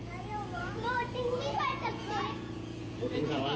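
Children's voices chattering and calling out, faint and overlapping, over a steady low hum.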